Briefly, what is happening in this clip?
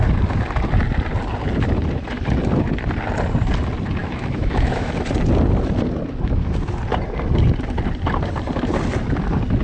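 Mountain bike riding down a rocky, stony trail: a continuous clatter of tyres over stones, with many knocks and rattles from the bike.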